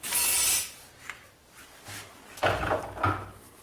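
Tools and a wooden table leg being handled on a wooden workbench: a brief scrape near the start, then a few wooden knocks about three seconds in as the leg is moved on the bench.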